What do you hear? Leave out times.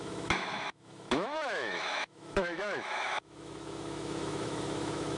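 T-6 Harvard cockpit sound over the intercom: the Pratt & Whitney R-1340 radial engine and airflow noise, cutting in and out abruptly as the microphone opens and closes.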